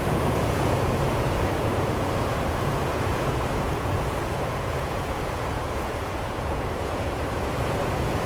八嗡嗡, Chenggong Township - Standing on the rocky shore
Standing on the rocky shore, Sound of the waves, Very hot weather
Zoom H2n MS+ XY